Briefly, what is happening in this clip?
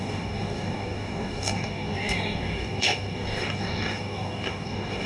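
Small clicks and taps of glass and dishes on a table over a faint steady hum.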